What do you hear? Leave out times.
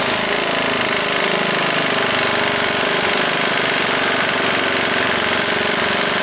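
Air impact wrench hammering steadily on a torque dyno's test bolt through a Lisle weighted 19 mm socket, kicking in at once and running without a break while the torque builds.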